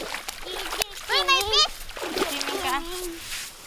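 A toddler splashing in shallow seawater at the water's edge. Twice a young child's high voice calls out, about one and a half seconds in and again near three seconds.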